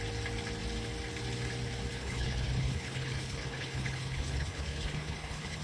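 Steady hiss of rain and water on a wet street, with the low hum of a vehicle slowly rising in pitch. The last faint hum of the church bell dies away underneath.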